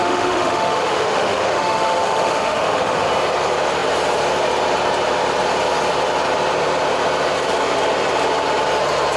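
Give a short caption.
Farm tractor's diesel engine running steadily, heard from inside the cab, with a steady high whine over the engine noise.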